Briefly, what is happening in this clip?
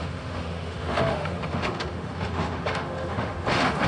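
Excavator diesel engines running steadily, with irregular clanks and knocks from the digging.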